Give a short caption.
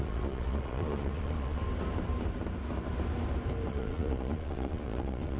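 Toei 5300 series electric train with a Mitsubishi GTO-VVVF inverter, heard from inside the car while it runs: a steady low rumble of wheels on rail with a faint motor whine over it.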